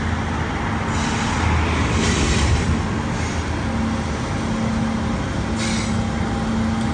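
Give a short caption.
Loaded coal train running past on the rails: a steady rumble of wagon wheels with a steady low hum.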